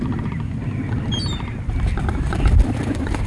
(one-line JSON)
{"title": "Hog Island - Hog Island Cormorants and other Ambience", "date": "2019-06-01 17:00:00", "description": "This was recorded shortly before dusk (I don't recall the exact time of day) on the north shore of Hog Island. Countless numbers of cormorants (along with seagulls and some other small ocean birds) were perched in the leafless trees on the island. I'm recording from below the islands rock, on the sandy shore, mic facing up at the birds. There was a massive amount of bird droppings and you could hear/see some of them splatting against the rock (though i'm not sure I could pick them out in this recording). This was recorded on my Zoom H4n. Note: This is the first field recording I've edited and shared, so I hope it is up to snuff.", "latitude": "38.20", "longitude": "-122.94", "altitude": "1", "timezone": "America/Los_Angeles"}